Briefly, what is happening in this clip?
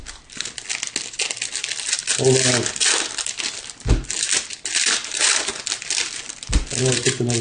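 Foil trading-card packs crinkling and being torn open by hand, a busy run of sharp crackles and rips.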